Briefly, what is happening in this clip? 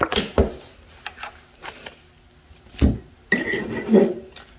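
Irregular sharp taps and clicks of objects being handled on a hard surface.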